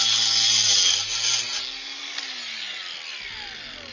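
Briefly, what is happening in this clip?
Cordless angle grinder cutting through a brick, its motor pitch dipping under load and recovering several times.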